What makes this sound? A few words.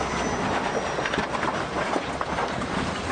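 excavator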